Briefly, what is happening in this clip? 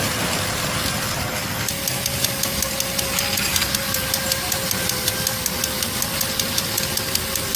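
Small DC motor of a toy train made from drink cans, running with a steady whine.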